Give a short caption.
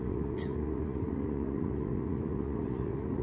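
Jet airliner cabin noise at a window seat. First the engines run on the ground with a steady whine.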